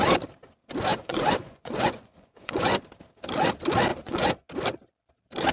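Domestic sewing machine stitching in about seven short bursts, each about half a second long with brief pauses between, as it understitches a neckband seam.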